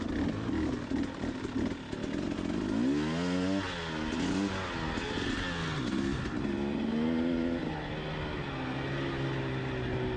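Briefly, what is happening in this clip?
KTM 300 two-stroke dirt bike engine running under way, its revs rising and falling again and again as the throttle is worked through the trail.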